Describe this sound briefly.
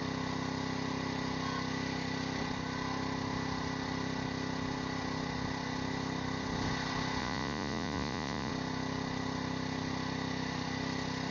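Petrol engine of a Frontier (Norwood) portable bandsaw mill running steadily as the band blade saws through a green ironbark log.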